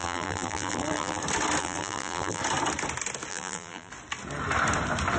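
Hand-cranked cast-iron corn sheller turning, its gears and toothed wheel rattling and clicking as an ear of corn is shelled. The rattle eases off for about a second around three and a half seconds in, then picks up again.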